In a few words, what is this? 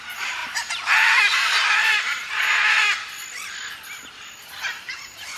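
macaw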